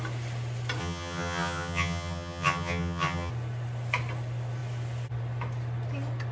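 Wooden spatula stirring shrimp and garlic in a frying pan, knocking against the pan a handful of times at uneven intervals, over the light sizzle of sautéing and a steady low hum.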